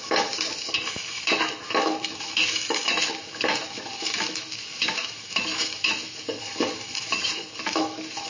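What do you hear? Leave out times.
Sliced onions and shallots sizzling in hot oil in a metal pan while being stirred, with frequent sharp clicks and scrapes against the pan.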